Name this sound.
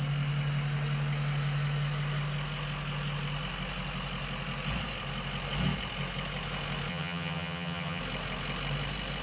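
diesel truck engine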